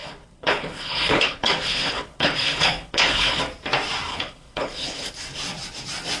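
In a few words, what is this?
scraper rubbing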